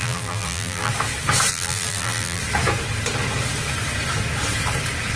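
Pork feet sizzling in a frying pan while a slotted spatula stirs them through soy and oyster sauce, with scattered scrapes and taps of the spatula on the pan. The sound drops out for an instant near the end.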